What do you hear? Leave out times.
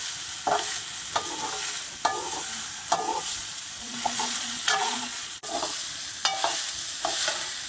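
Sliced pumpkin sizzling as it fries in a metal wok, with a long metal ladle scraping and clanking against the pan as it is stirred.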